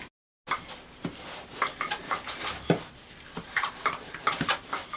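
Wooden rolling pin rolling out yeast dough on a wooden table: soft rubbing with scattered light knocks.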